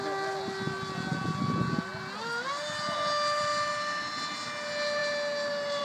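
Electric motor and propeller of a HobbyKing Darkwing flying-wing RC plane flying overhead: a steady whine that rises in pitch about two and a half seconds in, then holds at the higher note. A short rush of rustling noise comes just before the rise.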